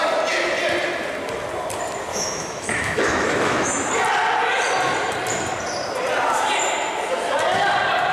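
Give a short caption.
Futsal game sound in a large sports hall: players' shouts and calls, reverberant and not clear enough to make out, with the ball being kicked and struck on the court and many short, high-pitched shoe squeaks on the hard floor.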